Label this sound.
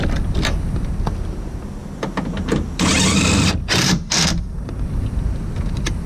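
cordless drill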